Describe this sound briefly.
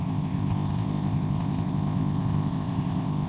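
Engine of a Rapid Spezial single-axle tractor running steadily as it pulls a loaded hay wagon.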